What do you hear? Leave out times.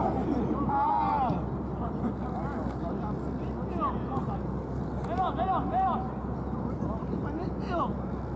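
Soccer players' shouts and calls carrying across the field over a steady low background hum.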